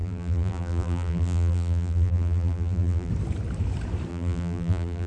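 A steady low rumble with wind buffeting the microphone.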